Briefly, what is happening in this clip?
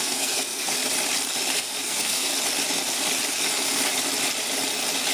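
Coin counting machine running through a load of quarters: a steady, dense rattle of coins with a faint motor hum beneath it.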